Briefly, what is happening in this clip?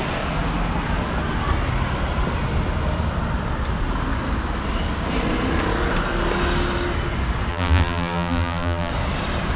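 Steady rumble of road traffic passing along a street.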